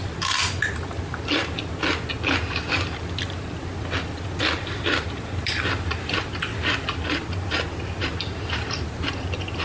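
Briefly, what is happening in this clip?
A person chewing and biting food close to the microphone: soft wet mouth clicks with several sharp crunches.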